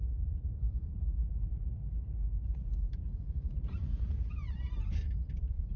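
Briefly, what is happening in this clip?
Car cabin rumble of a vehicle on the highway, engine and road noise heard from inside.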